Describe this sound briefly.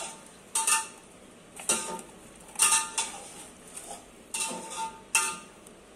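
Fingers scrunching crispy fried onions against a thin metal plate, giving about a dozen short, irregular metallic clinks that ring briefly.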